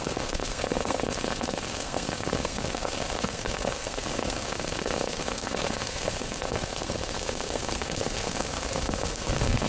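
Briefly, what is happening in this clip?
Heavy rain falling on a dome tent's flysheet and the surrounding grass and leaves: a steady rain hiss with many sharp close drop ticks.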